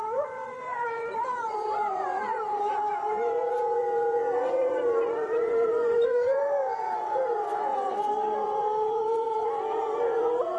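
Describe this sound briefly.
A pack of timber wolves howling in chorus: several long howls at different pitches overlapping, some held steady and some gliding up and down.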